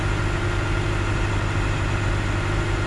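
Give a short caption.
Tow truck's engine running steadily to drive the winch as its cable is tightened, a low, even drone.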